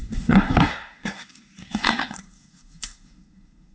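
A few sharp clacks and scuffs of a laminate floor plank and the camera being handled and set down on a laminate floor, loudest in the first second, with two more knocks about two and three seconds in.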